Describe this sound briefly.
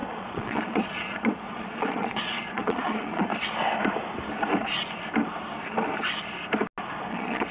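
Sewer inspection camera's push cable being pulled back out of the drain line.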